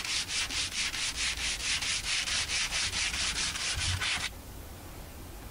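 Hand sanding a pine board with a sanding block: faint, quick back-and-forth scratching at about five strokes a second, stopping near the end.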